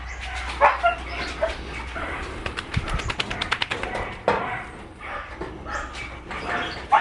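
Young dachshund dogs giving short yips and barks every second or two, with a quick run of clicks around three seconds in.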